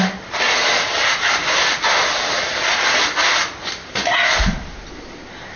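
Small paintbrush brushing stone sealer onto the stone edging and mortar joints, a run of short scrubbing strokes of bristles on rough stone, with a low thump about four and a half seconds in.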